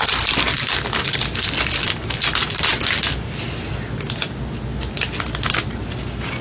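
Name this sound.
card pack wrapper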